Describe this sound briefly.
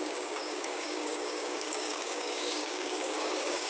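Breaded squid pieces deep-frying in hot oil in a small stainless steel saucepan: a steady sizzle that grows louder as more pieces are dropped into the oil, with a few light clicks.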